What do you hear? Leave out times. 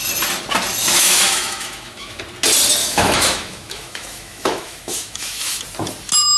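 Kitchen range oven door opened and worked, with clunks, knocks and rustling handling noises.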